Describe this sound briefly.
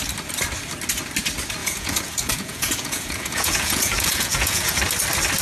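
Antique stationary gas engines running: a steady low chugging with irregular sharp exhaust pops.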